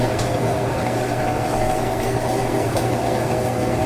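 A utensil stirring food in a pan on the stove, with faint light clicks against the pan about every half second, over a steady hum.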